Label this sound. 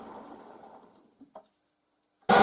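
milling machine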